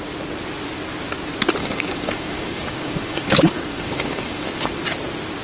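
Small clicks and taps of a precision screwdriver and the phone's plastic bottom cover as a screw is driven in, with one louder sharp knock about three and a half seconds in.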